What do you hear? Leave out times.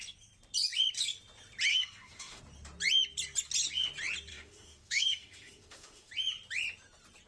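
Caged cockatiels chirping: short, downward-sliding calls in quick runs with brief pauses, and now and then a flutter of wings.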